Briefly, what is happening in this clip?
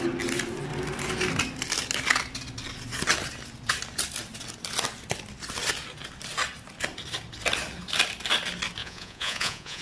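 Stiff paper and glitter paper pieces rustling and crackling as they are handled and fitted together, in many short, irregular crackles.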